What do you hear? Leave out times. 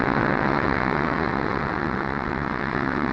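Ocean surf breaking and washing up a sandy beach.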